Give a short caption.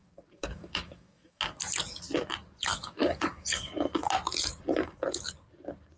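Close-miked biting and chewing of slate pencil: irregular, sharp, gritty crunches in quick succession.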